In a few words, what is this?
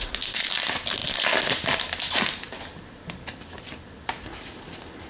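booster pack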